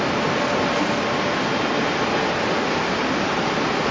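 Steady rush of ventilation and air-handling noise in the ATLAS detector cavern: an even hiss with a faint steady hum in it.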